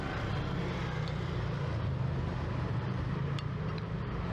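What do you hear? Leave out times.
Steady low engine hum, like an idling motor, drowns out everything else.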